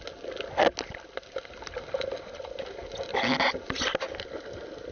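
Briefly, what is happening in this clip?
Water sloshing and splashing around a small fishing boat, with scattered sharp knocks and a steady hum underneath.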